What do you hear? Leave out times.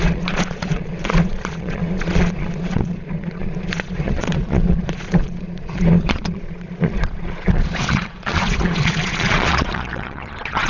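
Water rushing and hissing past a kiteboard, heard from a camera mounted low on the board, with many sharp slaps as the board hits chop over a steady low rumble.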